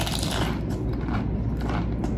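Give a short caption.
Crunching bites into a ceviche 'sandwich' made with crisp tortilla chips.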